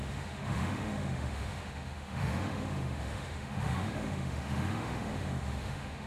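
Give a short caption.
1955 Ford Thunderbird's 292 cubic-inch V8 revved repeatedly through its bumper-exit dual exhaust, the engine note rising and falling with each blip of the throttle.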